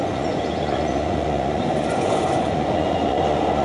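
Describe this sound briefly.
Steady city background noise heard from a high balcony: a continuous rumble with a held hum, unchanging throughout, with a few faint high chirps.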